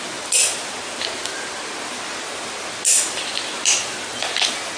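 A handful of sharp clicks and snaps from the small parts of a spinning fishing reel being handled during an anti-reverse repair. The loudest snaps come about half a second in and at about three seconds, with smaller clicks after.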